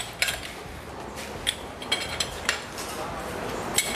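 A steel wheel brace clinking on a car's wheel nuts as they are tightened by hand with the wheel back on the ground. There are several sharp, irregular metallic clinks.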